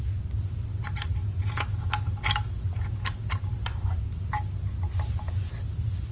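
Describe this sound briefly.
Small wooden animal figures clicking and clattering against each other and the wooden toy ark as they are lifted out and set down: irregular light taps, a few at a time, over a steady low hum.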